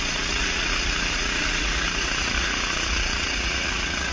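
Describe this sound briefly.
RT8 kart's 390cc single-cylinder four-stroke engine running at speed under throttle, heard from the driver's seat with wind buffeting the onboard microphone.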